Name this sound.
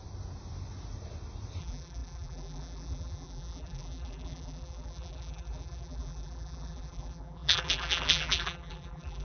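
spray can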